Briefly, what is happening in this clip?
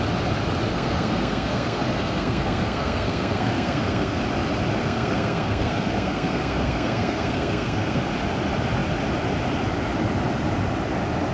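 Small stream cascading over rock ledges, its water rushing and splashing in a steady, unbroken noise.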